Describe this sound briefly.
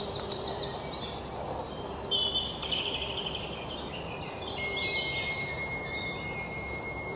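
Outdoor ambience of birds chirping and trilling over and over, faint, over a low steady hiss.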